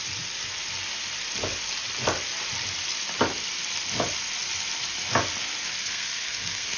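Shrimp sizzling steadily as they fry in oil in a nonstick pan, stirred with a wooden spatula. About five short knocks of the spatula against the pan come in the middle.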